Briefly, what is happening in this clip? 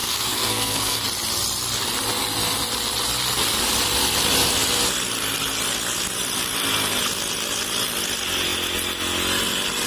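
Backpack brush cutter with a four-stroke engine running steadily at cutting speed, its nylon trimmer line whirring through grass.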